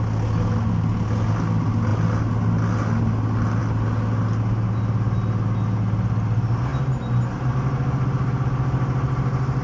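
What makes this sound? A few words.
cow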